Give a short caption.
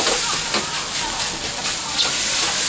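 Food sizzling in a wok over a gas burner while a metal ladle stirs and scrapes it, with several sharp clinks of the ladle against the wok, ending as the food is tossed in the pan.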